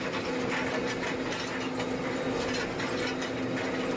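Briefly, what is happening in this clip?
Tractor heard from inside its cab: a steady engine drone under constant rattling and clicking.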